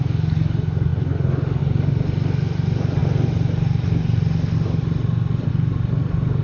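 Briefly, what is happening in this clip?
Motorcycle engine running and wind rushing past, heard from the pillion seat of the moving motorbike.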